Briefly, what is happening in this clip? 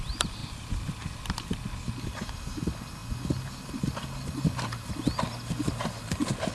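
Hoofbeats of a horse trotting on grass under a rider, an irregular run of soft knocks.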